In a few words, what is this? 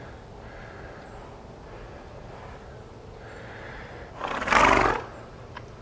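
horse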